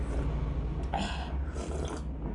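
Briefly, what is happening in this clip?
Close-miked mouth sounds of a woman drinking water from a glass: a few separate gulps and swallows.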